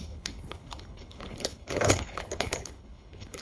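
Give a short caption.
A hand rummaging in a holographic cosmetic bag, with makeup brush handles clicking and knocking together and the bag rustling.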